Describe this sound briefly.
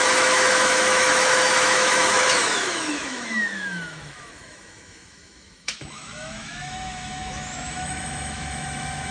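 A Bissell corded vacuum runs with a loud steady whine.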